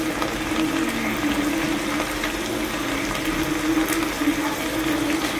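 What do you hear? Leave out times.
Beef steaks and garlic frying in oil and butter in a nonstick frying pan: a steady sizzle, with a faint steady hum underneath.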